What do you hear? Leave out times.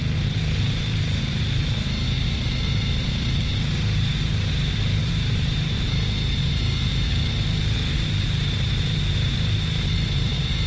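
Experimental soundscape: a loud, dense, machine-like drone with a heavy low rumble and a thin high tone held steadily over it, unchanging throughout.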